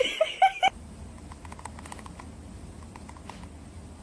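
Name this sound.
laughter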